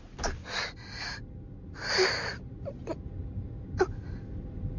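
Breathy gasps from a girl coming round after fainting: a couple of quick breaths in the first second and a longer gasp about two seconds in, followed by a few short clicks.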